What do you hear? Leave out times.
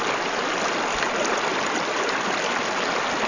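Shallow creek running over rocks, a steady babble of flowing water.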